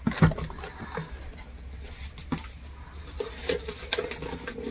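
Hands scratching, tapping and handling a tightly sealed shipping box while trying to open it: scattered small scrapes and clicks, with one sharper knock about half a second in.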